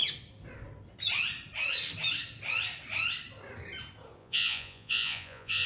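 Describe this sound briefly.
Lutino Indian ringneck parakeets squawking.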